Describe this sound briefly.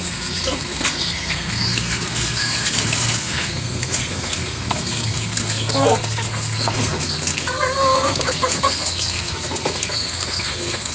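Farmyard birds.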